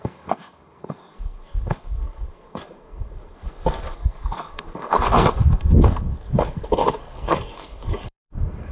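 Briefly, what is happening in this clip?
Hiking-boot footsteps scuffing and crunching on rock and grit as a hiker picks his way down a steep slope.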